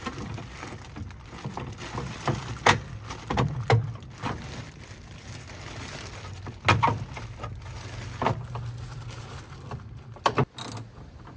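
Irregular plastic clicks and knocks as a washing machine's slatted plastic motor guard is handled and fitted back into place, with plastic-bag rustling from the gloved hand.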